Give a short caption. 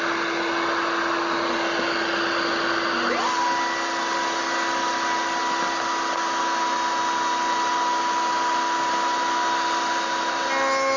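Shop vacuum running steadily for dust extraction.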